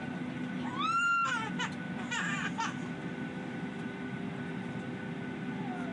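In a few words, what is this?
baby crying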